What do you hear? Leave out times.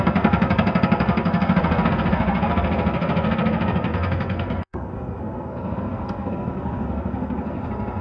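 Hydraulic excavator with a demolition attachment working: diesel engine and hydraulics running steadily with a high whine.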